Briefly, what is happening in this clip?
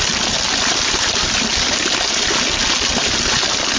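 A waterfall rushing over wide, tiered rock cascades: a steady, even hiss of falling water.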